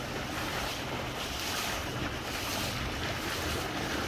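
Motorboat under way: a steady low engine drone under rushing water and wind buffeting the microphone, the hiss swelling and easing every second or so.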